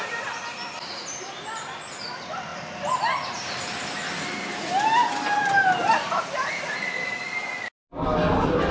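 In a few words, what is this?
roller coaster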